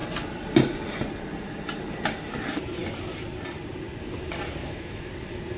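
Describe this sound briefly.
Long metal ladle clanking and scraping against a large aluminium cooking pot as sliced onions are stirred.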